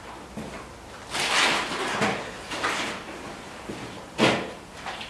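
Plastic bags crinkling and rustling as bagged whole chicken carcasses are lifted and handled, with a sharp knock about four seconds in.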